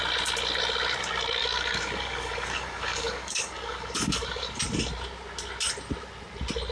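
Heavy off-road truck running as it churns through deep mud, a steady low engine hum under a wet, sloshing rush from the wheels. From about three and a half seconds in, a series of sharp snaps and knocks.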